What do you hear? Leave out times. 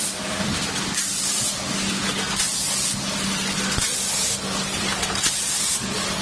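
Automatic bag-packing machinery running: a steady hum under a constant hiss.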